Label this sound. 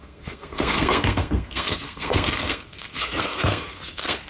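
bedsheet rustling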